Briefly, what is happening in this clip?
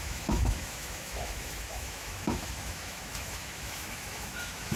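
Hands shaping small pieces of tapioca dough on a wooden cutting board.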